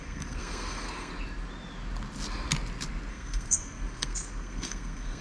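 Scattered small clicks and taps of a smartphone being handled and pressed as a replacement back cover is seated, with a few brief, faint high chirps or squeaks.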